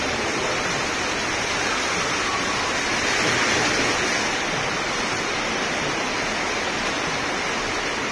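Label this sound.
rain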